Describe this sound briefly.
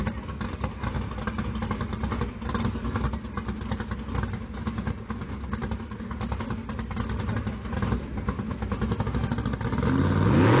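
Drag-race Chevrolet S-10 pickup engine.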